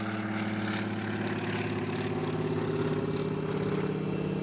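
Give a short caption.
Aircraft engines in several cut-together shots.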